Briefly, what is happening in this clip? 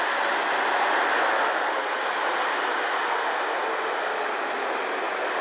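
Boeing 787-8 Dreamliner's jet engines running as the airliner rolls out along the runway after touchdown.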